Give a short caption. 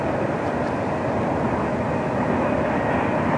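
Distant freight train rolling past: a steady, even rumble of cars on the rails.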